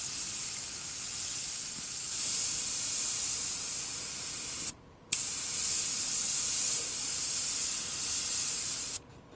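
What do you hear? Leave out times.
AK Basic Line 0.3 mm gravity-feed airbrush spraying paint: a steady hiss of air and paint through the nozzle.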